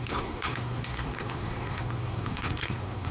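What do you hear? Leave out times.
Hard plastic and metal Beyblade launcher parts clicking and tapping as they are handled and pushed together, in irregular sharp clicks.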